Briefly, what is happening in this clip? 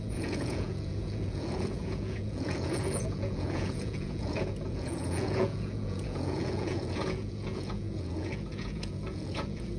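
Mini excavator's diesel engine running steadily, with scattered metallic clanks and knocks from the working machine.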